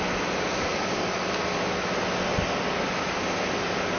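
Steady low hum and hiss of outdoor background noise with a faint steady drone, and one soft low thump about two and a half seconds in.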